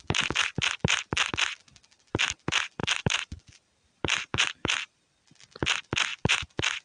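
Key clicks of typing on a smartphone's on-screen keyboard: sharp clicks in quick runs of four to six, one per letter, with short pauses between the runs.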